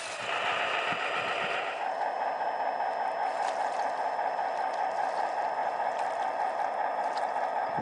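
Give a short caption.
Electric motor and geared drivetrain of a scale RC model Tatra 130 six-wheel truck whining steadily as it drives on beach sand, with some scraping and rattling. The level jumps up and down abruptly several times.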